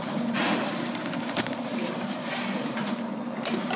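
A hand handling a 3D printer controller board, with a tap about one and a half seconds in and two sharp clicks about three and a half seconds in, over a low steady hum.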